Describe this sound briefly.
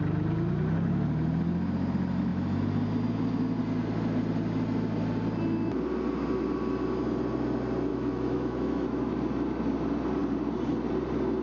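Summit compact tractor's engine starting up and running.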